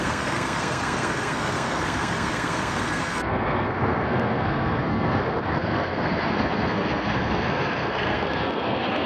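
Steady loud jet engine noise from a C-17 Globemaster III's four turbofans. About three and a half seconds in it changes abruptly to a duller, more distant jet noise as the aircraft flies overhead.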